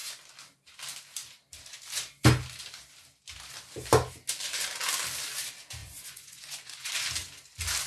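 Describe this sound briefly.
Wooden rolling pin rolled back and forth over dough between two sheets of parchment paper: irregular rolling strokes with paper crinkling, and sudden knocks of the pin against the table now and then.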